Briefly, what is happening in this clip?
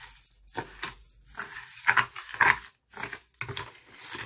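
Plastic spoon stirring slime and crunchy beads in a glass baking dish: a run of irregular short scraping, crackling strokes against the glass.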